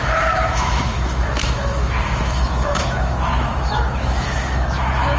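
Two sharp clicks of the wire-mesh fence of a dog pen being knocked, about a second in and again, louder, about two and a half seconds in, over a steady low hum.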